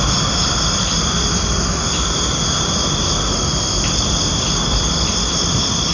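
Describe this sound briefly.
Night insect chorus: several steady, high-pitched trills at different pitches running without a break, over a faint low rumble.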